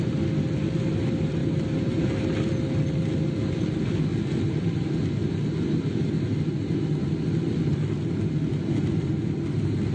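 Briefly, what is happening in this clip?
Steady, loud cabin noise of a Boeing 777 with its engines running: a low, even rumble with a faint steady whine above it.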